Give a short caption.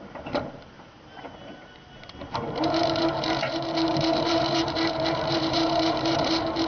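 Scattered metallic knocks and clanks.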